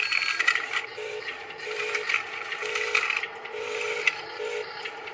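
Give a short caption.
Gravel scraping and clattering as radio-controlled model construction machines push and scoop it, with the whine of their small electric motors.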